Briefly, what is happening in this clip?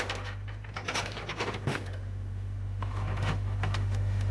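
Excavator engine running with a steady low hum, under repeated metallic clinks and clatters as the machine works.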